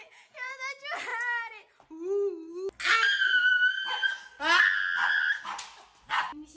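People laughing and giggling, with a small dog barking and high-pitched cries in the middle of the stretch.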